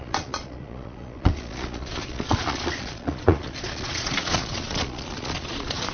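Hands rummaging in a cardboard box, then a clear plastic bag with a paper leaflet inside crinkling as it is picked up and handled. Two sharp knocks stand out, about one and a half seconds in and again about three and a half seconds in.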